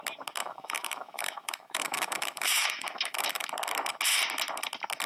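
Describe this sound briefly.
Crackly, distorted phone-recorded sound from a ship at sea.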